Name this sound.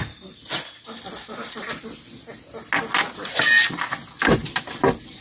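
hammer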